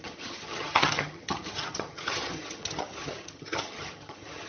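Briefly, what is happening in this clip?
Hands kneading and squeezing damp bird sand mixed with corn starch, water and oil in a thin plastic tub: irregular gritty crunching and scraping, with the tub crinkling under the hands.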